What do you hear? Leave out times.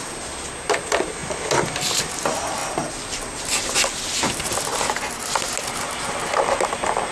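Handling noise of a sewing machine's power cord and plug.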